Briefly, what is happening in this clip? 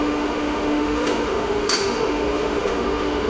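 IBM XT 5160 PC running with a steady hum from its power supply fan and hard drive.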